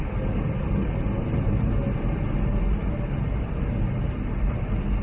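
Airbus A220-100's Pratt & Whitney PW1500G geared turbofan engines at low taxi power, heard inside the cabin: a steady low rumble with a faint whine, as the jet lines up on the runway for takeoff.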